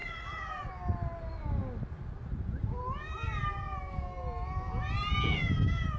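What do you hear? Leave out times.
Two cats, a seal-point Siamese-type and a black-and-white tuxedo, caterwauling at each other in a territorial standoff: about six long, wavering yowls that rise and fall in pitch, with short gaps between them.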